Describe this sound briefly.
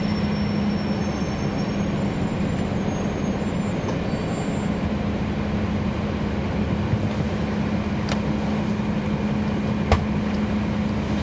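Inside a NABI 40-foot transit bus with a Cummins ISL9 diesel engine, heard from the passenger cabin as the bus runs steadily, with an even hum held at one pitch throughout.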